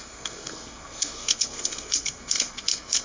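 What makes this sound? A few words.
brush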